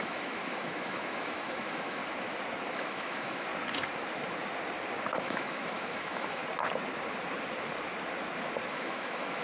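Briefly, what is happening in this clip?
Steady rush of a flowing stream, broken by scattered sharp clacks of river stones knocking together as they are handled, over a dozen in all.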